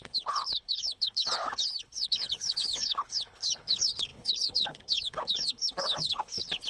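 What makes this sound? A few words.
chickens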